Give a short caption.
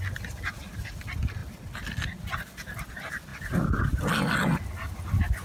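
Seven-week-old golden retriever puppies playing, moving about and scuffling.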